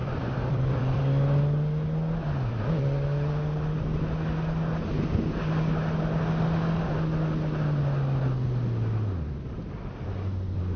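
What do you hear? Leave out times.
Suzuki GSX-S1000F's inline-four engine under the rider, with wind rush.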